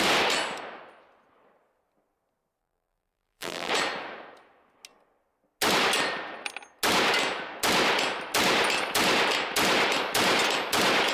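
A muzzle-braked semi-automatic 300 Winchester Magnum rifle firing twelve loud shots, each trailing off in an echo: three single shots a few seconds apart, then nine in quick succession at about one and a half a second.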